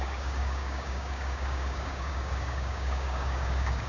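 Steady rush of a shallow, stony river flowing around the angler's wading legs, an even hiss over a low rumble.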